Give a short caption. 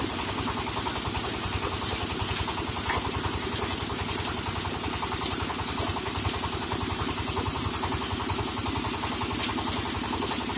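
Engine running steadily with a fast, even pulse.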